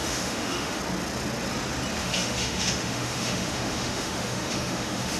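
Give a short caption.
Caged canaries giving a few short chirps over a steady low hum and hiss.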